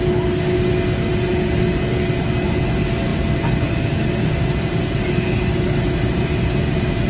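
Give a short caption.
Steady hum and hiss of TIG welding on a stainless-steel pipe-to-flange joint, over a low machinery rumble.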